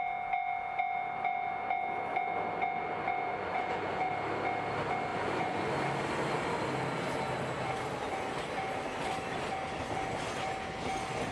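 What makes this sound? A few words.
freight train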